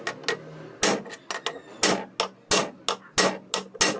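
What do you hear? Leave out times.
Hammer blows on a tubular drift, driving a ball bearing down onto an impact drill's spindle held in a vise.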